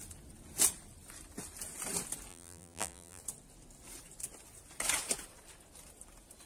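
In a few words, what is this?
branches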